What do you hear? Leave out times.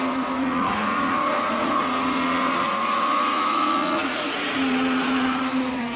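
Honda Civic hillclimb car's four-cylinder engine held high in the revs under hard acceleration, its pitch dropping at each gearshift.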